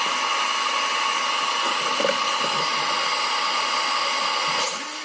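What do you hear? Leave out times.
Makita cordless brushless sliding miter saw cutting 12 mm plywood pieces to length.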